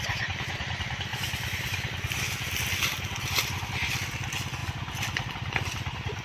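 A motor running steadily in the background as a low, even hum, with light rustling and crackling of dry bamboo leaves as someone moves through them.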